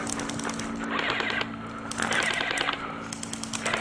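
Airsoft guns firing full-auto: three short bursts of rapid mechanical clatter, the first about a second in and the last near the end.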